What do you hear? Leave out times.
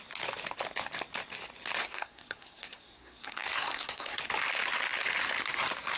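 Plastic candy-kit packet crinkling as it is handled.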